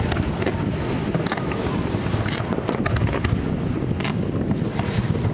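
Fireworks display: aerial shells bursting one after another, many irregular sharp cracks and bangs over a continuous dense noise of the display.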